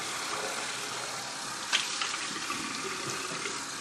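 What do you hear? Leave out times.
Bathroom tap running steadily into a sink while hands wash under it.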